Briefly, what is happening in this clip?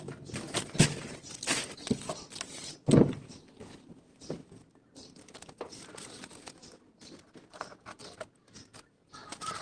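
Self-adhesive aluminium foil crinkling and rustling as it is peeled from its paper backing and pressed and smoothed by hand onto roof tiles, with many scattered sharp crackles.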